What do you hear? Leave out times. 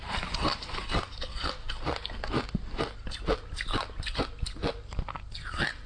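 Shaved ice with passion fruit being bitten and chewed, a dense run of irregular crunches.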